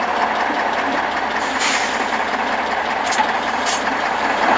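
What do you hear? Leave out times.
KamAZ-55111 dump truck's V8 diesel running while it tips its body, with a steady mechanical whine over the engine. The noise eases off and a few sharp clicks come through.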